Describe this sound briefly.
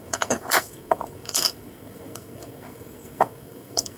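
LEGO bricks clicking as they are picked up, handled and pressed onto a build.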